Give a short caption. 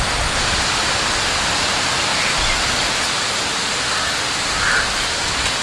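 Steady outdoor background noise.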